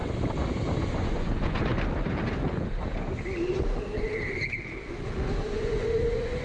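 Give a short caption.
Electric go-kart at speed: the motor whines, its pitch rising and falling with speed, under a steady rush of wind on the onboard microphone.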